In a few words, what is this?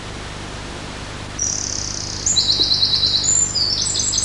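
songbird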